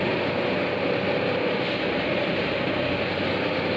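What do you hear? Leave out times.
Indian Railways CSM-904 track tamping machine running: a steady, unbroken engine and machinery drone.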